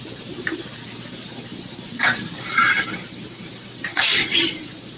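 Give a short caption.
A few faint, separate clicks of a computer mouse as a drawing is opened and zoomed on screen.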